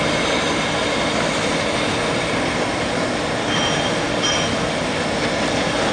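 Steady mechanical din of industrial plant machinery: an even rumble with a faint low hum underneath, and two brief high squeals about three and a half and four and a half seconds in.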